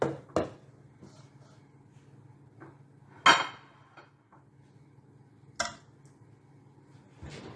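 Metal serving spoon clinking and knocking against a metal cooking pot and china plates as rice is scooped out and spread, several sharp knocks with the loudest, briefly ringing one about three seconds in. A steady low hum runs underneath.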